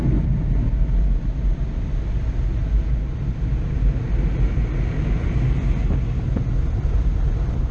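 Car wash dryer blowers blasting air right beside the driver's window, heard from inside the cab as a steady, loud rush of air, loud enough to hurt the ears.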